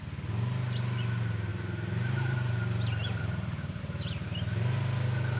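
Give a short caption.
Side-by-side UTV engine working at low speed as the machine crawls up a rocky ledge, its revs stepping up and easing back several times as throttle is fed in and let off.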